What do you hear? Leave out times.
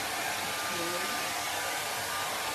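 Handheld hair dryer blowing steadily.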